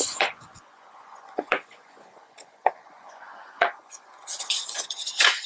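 Paper brochure rustling as it is unfolded, handled and folded back up, with a few short sharp ticks of the paper in between.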